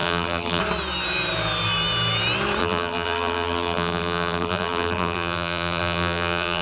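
Quadcopter drone's electric motors and propellers whirring close up, a steady multi-toned buzz whose pitch drifts up and down as the drone manoeuvres.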